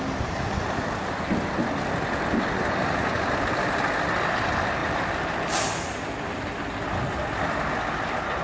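Heavy vehicle running steadily, with a short hiss of released air about five and a half seconds in.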